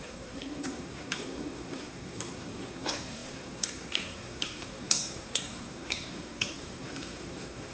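Paper napkin crinkling while greasy hands are wiped with it, giving about a dozen irregular sharp crackles, the loudest about halfway through.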